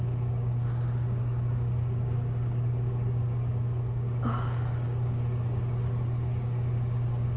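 A steady low mechanical hum, with one brief soft noise about four seconds in.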